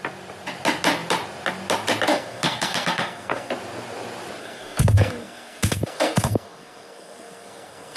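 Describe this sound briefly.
Wooden boards knocking and tapping against one another and a wooden workbench as they are handled and fitted.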